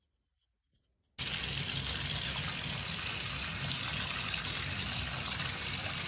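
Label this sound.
bath tap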